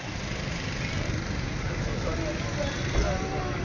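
Busy street noise: a steady low rumble of car engines and traffic close by, with people talking over it, and a single dull thump about three seconds in.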